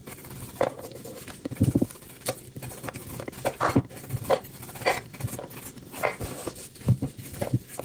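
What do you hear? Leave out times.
Chef's knife peeling and cutting a raw rutabaga on a wooden cutting board: irregular scraping strokes through the hard root and light knocks of the blade on the board.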